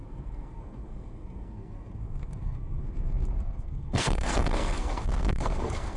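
Steady road and engine rumble inside a car's cabin. About four seconds in comes a sudden loud crash as the car hits an ambulance van, with impact and crunching that goes on for about two seconds; the windscreen cracks in the collision.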